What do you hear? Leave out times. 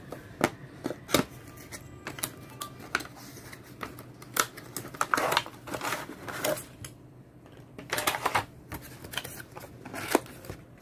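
Unboxing handling noise from a cardboard box and a clear plastic blister tray.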